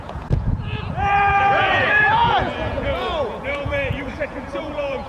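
Several men shouting and calling to one another on an outdoor football pitch, loudest about one and a half seconds in, over a low rumble of wind noise on the microphone.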